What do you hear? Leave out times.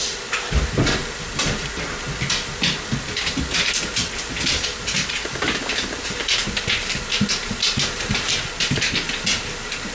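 Footsteps crunching in snow.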